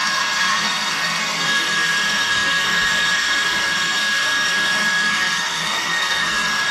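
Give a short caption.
Two small 30 x 30 mm aluminium-cased RC cooling fans, one Surpass Hobby Rocket and one unbranded, running together off a battery with a steady high whine and airy hiss.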